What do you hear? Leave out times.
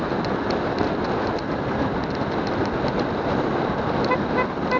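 Steady rushing wind and road noise from a motorcycle riding on a wet road.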